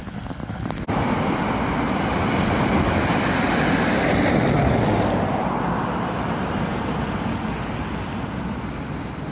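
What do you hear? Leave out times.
Wind on the microphone over faint distant traffic.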